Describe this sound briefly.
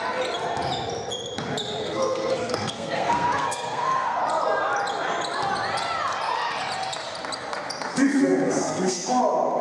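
Basketball game sound in a large gym: a ball bouncing on hardwood and echoing voices of players and spectators.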